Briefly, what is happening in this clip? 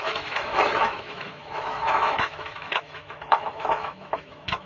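Scuba diver breathing underwater through an open-circuit regulator: pulses of hiss with small clicks.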